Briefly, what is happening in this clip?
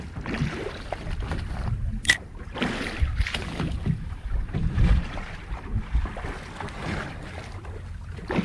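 Wind buffeting the microphone and water slapping against a small boat's hull, with scattered sharp clicks and knocks while a spinning reel is cranked to bring in a hooked fish.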